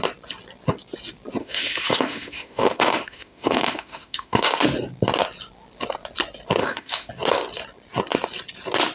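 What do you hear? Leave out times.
A person chewing dry, gritty baked clay pot crumbles and powder.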